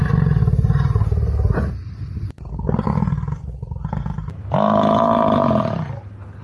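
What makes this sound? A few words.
animal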